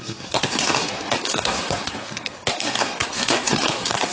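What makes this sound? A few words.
firecracker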